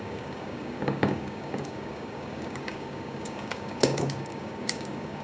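A handful of faint, sharp clicks and taps as small parts and a tool are handled inside an opened Mac mini, with the most distinct click about three and a half seconds in.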